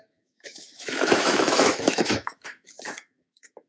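Crinkling and rustling of foil-lined plastic snack pouches being handled and swapped. There is a crackly burst of about a second and a half, then a few scattered rustles.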